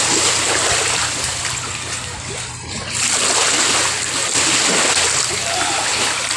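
Shallow water washing and splashing over wet sand in surges, dipping a little after two seconds in and swelling again about a second later.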